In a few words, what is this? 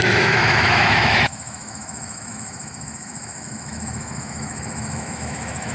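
engine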